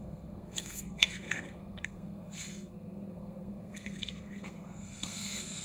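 Plastic blister pack of a microSD card crinkling and clicking as it is handled and turned over in the hand, in short scattered bursts, over a faint steady low hum.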